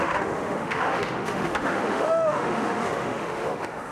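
Skateboard wheels rolling over asphalt: a steady, loud rush of noise, broken by a few sharp clicks from the board. A short tone rises and falls about midway.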